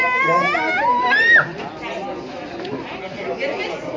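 A high-pitched voice wavering up and down, gliding higher and cutting off after about a second and a half, followed by crowd chatter.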